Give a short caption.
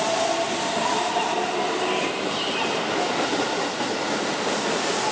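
Keihan 10000 series electric train (set 10001) running past close by along a station platform, with the steady loud noise of its wheels on the rails.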